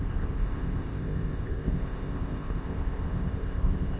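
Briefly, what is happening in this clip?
Steady rumble of a Mazda car cruising, with road, tyre and engine noise heard from inside the cabin.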